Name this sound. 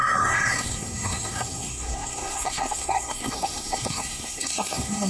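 chicken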